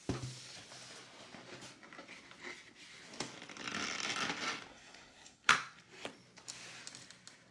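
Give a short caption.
Large corrugated cardboard box handled on a wooden tabletop: cardboard sliding, scraping and rustling under the hands.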